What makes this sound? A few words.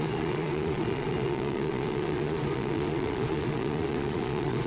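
electric train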